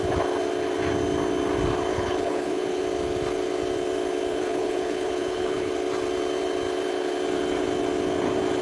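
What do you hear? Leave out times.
Pressure washer running steadily while its jet sprays the wooden fence boards: a constant motor-and-pump hum over the hiss of the spray.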